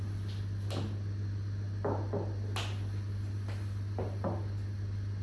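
Light knocks and taps of tableware being set down on a wooden table: woven coasters and a small bowl, about half a dozen short scattered clicks. A steady low hum runs underneath.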